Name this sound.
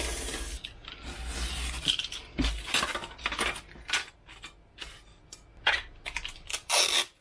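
foam cutting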